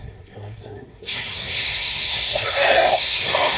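Water spray from a lawn sprinkler hissing, starting suddenly about a second in as the spray reaches the child, with a young girl's voice calling out over it near the end.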